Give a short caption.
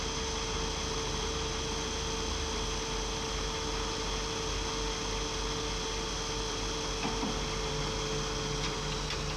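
Hydraulic piling rig's engine and hydraulic power pack running steadily with a constant droning tone, the hammer not striking.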